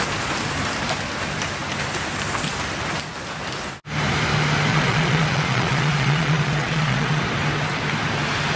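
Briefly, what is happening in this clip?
Rain falling steadily and spattering on a wet concrete path and puddles.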